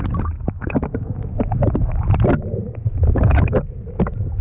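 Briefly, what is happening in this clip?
Muffled underwater sound from a camera held below the surface: water sloshing with irregular knocks and bumps against the housing, the high end dulled while submerged.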